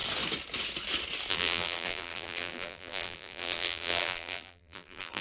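Strips of thin clear plastic zip bags holding diamond-painting drills crinkling and rustling as they are handled and shuffled, with a brief pause near the end.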